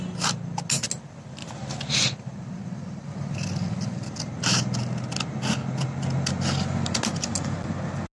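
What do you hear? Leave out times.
Scissors cutting painted black paper: a run of sharp snips and blade clicks, irregularly spaced.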